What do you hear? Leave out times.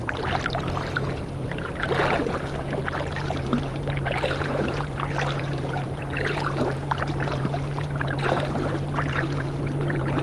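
A kayak being paddled.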